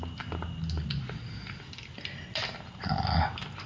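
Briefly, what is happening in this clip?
A kitten faintly chewing dry kibble from a ceramic bowl: scattered small crunches and clicks.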